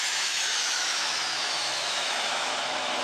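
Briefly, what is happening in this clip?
Heavy super stock pulling tractor with an Oliver body, its turbocharged engine running loud and revving.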